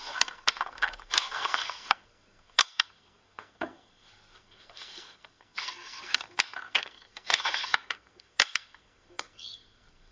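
Homemade wooden rubber-band-powered ping pong ball shotgun being worked and fired: a string of sharp wooden clacks and snaps with stretches of clatter between them, the two sharpest cracks about two and a half seconds in and near the end.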